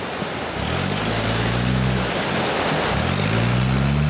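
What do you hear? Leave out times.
Land Rover Discovery Td5's five-cylinder turbodiesel revving in repeated surges as it crawls through rushing river water.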